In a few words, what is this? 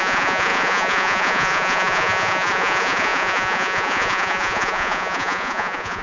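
audience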